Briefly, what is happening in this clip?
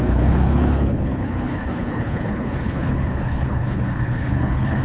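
2018 Yamaha Kodiak 700 ATV's single-cylinder four-stroke engine running as it is ridden, its pitch rising and falling with the throttle.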